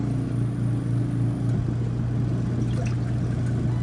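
Superday portable twin-tub washing machine running its wash cycle: a steady motor hum with water sloshing as the tub churns a load of towels.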